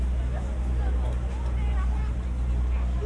Klaipėda, Lithuania, on a ferry
On a passengers ferry from Klaipeda to Smiltyne. Sennheiser Ambeo headset recording.